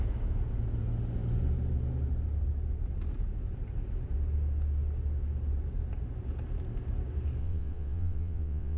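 AEV Chevy Colorado ZR2 Bison pickup driving on a dirt forest road: a steady low rumble of engine and tyres, with a few faint knocks and rattles.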